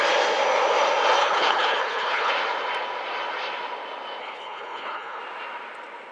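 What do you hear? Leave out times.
Airbus A320 jet airliner on landing approach passing low by.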